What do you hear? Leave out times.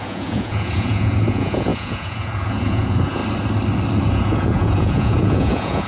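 John Deere 4630's turbocharged six-cylinder diesel engine running steadily under load with a deep hum.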